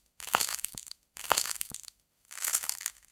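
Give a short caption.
Hands cracking and crushing dried air-dry clay shaped like macarons and cake slices: the dry outer crust crackles and crunches as it breaks.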